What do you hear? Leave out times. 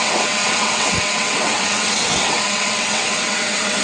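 Leaf blower running steadily, a constant whine over rushing air, its stream blowing straight into a dog's mouth as she bites at the nozzle.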